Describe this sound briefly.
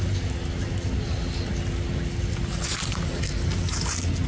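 A steady low rumble, with a few short dry crackles of dead leaves as a baby monkey picks them up and handles them on the leaf litter.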